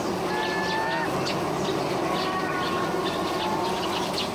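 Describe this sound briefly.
Honeybees humming steadily around the hive entrance.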